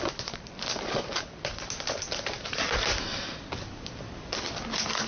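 Steelbook Blu-ray cases being handled and shuffled along a shelf: an irregular run of sharp clicks and taps as the cases knock against one another, with a quick cluster of taps near the end.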